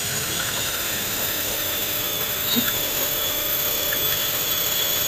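Steady trickle and flow of water in a shallow rocky stream, with a faint steady high tone running above it.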